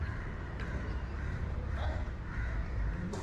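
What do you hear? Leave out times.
A bird cawing in short, harsh calls over a steady low rumble of outdoor street ambience.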